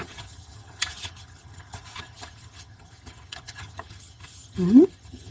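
Paper pages of a handmade junk journal rustling and flicking as they are turned and handled, a scatter of light crisp paper sounds. About four and a half seconds in, a short vocal sound rising in pitch is the loudest thing.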